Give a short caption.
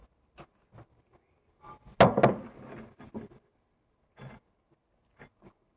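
Close-up eating sounds while chewing pizza: scattered small mouth clicks.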